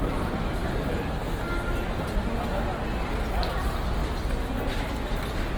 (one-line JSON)
{"title": "臺中火車站, Taichung City - At the station platform", "date": "2017-04-29 19:33:00", "description": "At the station platform, Station information broadcast, Train arrived at the station", "latitude": "24.14", "longitude": "120.69", "altitude": "79", "timezone": "Asia/Taipei"}